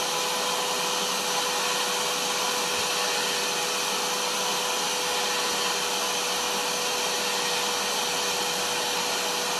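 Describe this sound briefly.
Hoover Power Max carpet cleaner's suction motor running steadily, with a high steady whine, as its clear hand extraction tool is drawn over a rug pulling out water and dirt.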